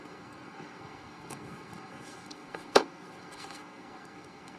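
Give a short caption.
Hands handling and pressing a glued card album page flat, with faint rustling of paper and card.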